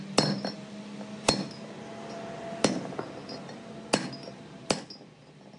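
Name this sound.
metal clinking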